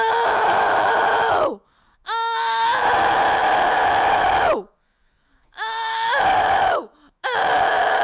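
A woman's extreme-metal pitch scream held on a high note, four times over: each starts as a clear, bright tone and breaks into a rough, distorted scream, then drops in pitch as it cuts off. The third is short and the last is still going near the end.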